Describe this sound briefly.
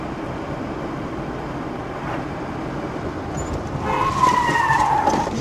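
Car driving with steady road and engine noise.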